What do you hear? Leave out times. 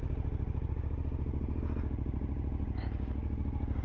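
Suzuki V-Strom motorcycle engine running steadily at low revs as the bike rolls slowly over gravel, its even firing pulse close to the microphone, with a few light knocks on top.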